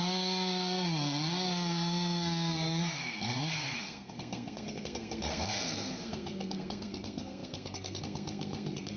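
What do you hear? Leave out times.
Husqvarna 395XP two-stroke chainsaw running at full throttle as it cuts into a large tree trunk, its pitch dipping briefly several times as the chain bogs down in the cut.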